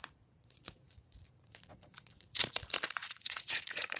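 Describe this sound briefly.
Plastic piping bags of slime crinkling and tearing as they are cut open and the slime is squeezed and peeled out of them. The crinkling comes in several bursts with quiet gaps between.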